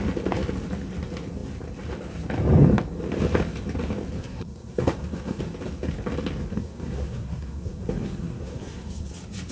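Blocks of gym chalk squeezed and crumbled between bare hands: soft, dry, irregular crunching with scattered sharper cracks, loudest about two and a half seconds in.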